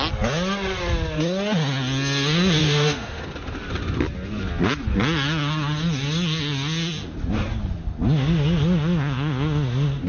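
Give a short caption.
Two-stroke motocross bike being ridden hard on a dirt track, its engine revving up and dropping back over and over as the rider accelerates, shifts and rolls off into turns.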